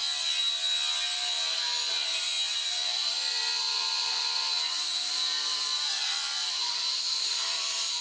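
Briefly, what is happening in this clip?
Homemade table saw, built around a Scheppach chop saw's motor unit, running and ripping a softwood board along its fence.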